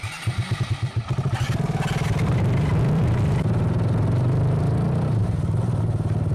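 Small motorcycle engines starting up and revving as the bikes pull away. The low firing pulses quicken over the first second or two, then settle into a steady, loud engine note.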